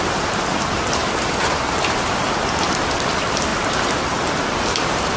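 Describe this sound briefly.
Steady gentle rain, an even hiss with scattered drops ticking through it.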